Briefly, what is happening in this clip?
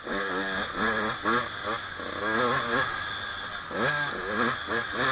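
Small dirt bike engine revving in short bursts, the throttle opened and closed over and over.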